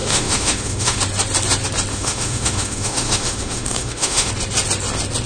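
Chocolate sprinkles rattling in a shaker container as they are shaken out over a cake: a fast, uneven rattle of small hits, loudest near the end.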